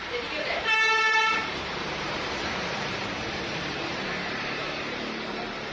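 A vehicle horn honks once, a single steady toot under a second long, about half a second in, over steady street traffic noise.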